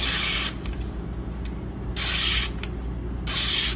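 Kitchen knife slicing through a sheet of flyer paper, three cuts each lasting about half a second, a rasping hiss: a paper cut test of a freshly sharpened and stropped edge.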